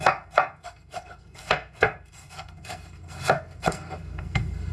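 Kitchen knife shredding red cabbage on a wooden cutting board: about a dozen sharp, irregularly spaced cuts, each ending in a knock of the blade against the board.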